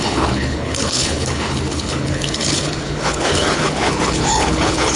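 Peanuts rustling and pattering as they are poured from a cardboard box onto pavement for feeding rhesus macaques, with small clicks and scuffles. Near the end a monkey gives a few short high squeals.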